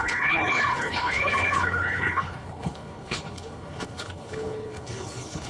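A child's high-pitched, wavering squeal, held for about two and a half seconds, followed by a few light clicks and knocks.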